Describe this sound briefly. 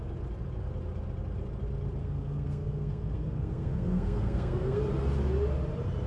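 Karosa B 741 articulated city bus with a natural-gas (CNG) engine idling steadily with a low hum.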